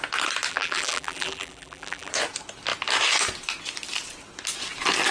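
Clear plastic film lid being peeled back off a plastic food tray, crinkling and crackling in three bouts.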